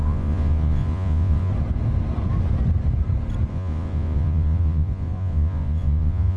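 Passenger ferry's engine droning steadily with a low hum, and wind buffeting the microphone.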